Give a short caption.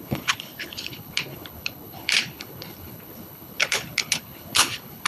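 Irregular clicks and clatter of plastic parts and small screws as the detachable front panel of a Sony Xplod car stereo is pulled off and unscrewed with a small screwdriver.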